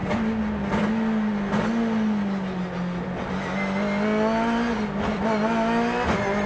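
Turbocharged BMW S14B20 inline-four of a race car, heard from inside the cabin, running hard on track: the revs ease in the first half, then climb again and again from about halfway, broken by quick upshifts of the paddle-shifted sequential gearbox. Several sharp cracks punctuate the engine note.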